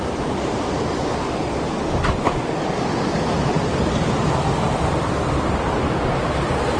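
Canyon stream rushing and splashing over rocks, a steady rush of water, with a couple of sharp knocks a little over two seconds in.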